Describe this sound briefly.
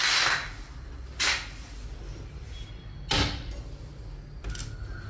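A hinged glass window being pushed open.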